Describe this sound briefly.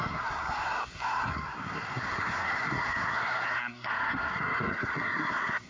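1:16 scale RC crawler tractor driving, its electric drive motors and gearbox whining steadily with crackling track noise as it pushes a loaded boat trailer across sand.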